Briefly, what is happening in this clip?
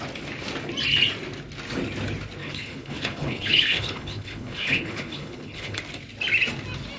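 Caged finches chirping in short, scattered high calls, with wings flapping in the cages.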